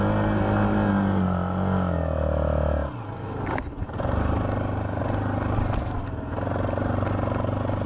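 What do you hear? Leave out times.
Yamaha sport quad's engine running under throttle while riding on sand, mostly at a steady pitch.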